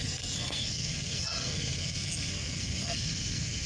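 Steady low rumble of open-air background with a few faint clicks. No drone motor is running yet.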